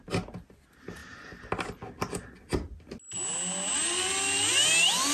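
A few light clicks and knocks from handling the multimeter. About three seconds in, a cordless drill starts spinning a stepper motor that is wired as a generator, and its whine rises in pitch for about two seconds and then holds steady.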